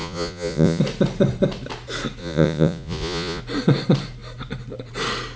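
A man's stifled laughter: rapid short chuckles in a few bouts, with a breath near the end.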